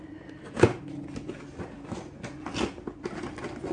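Hands handling a cardboard kit box: one sharp knock about a second in, then light rustling and tapping of cardboard against paper.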